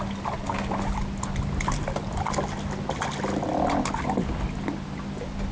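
A hooked fish splashing at the surface as it is scooped into a landing net beside the boat, with scattered small clicks and knocks, the loudest splash about three and a half seconds in. A steady low hum runs underneath.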